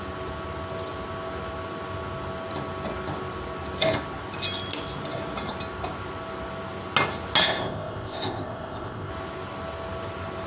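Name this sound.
steel strips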